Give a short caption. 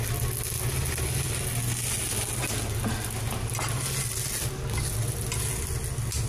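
Aloo paratha cooking in a hot pan on an electric stove with a faint sizzle over a low steady hum.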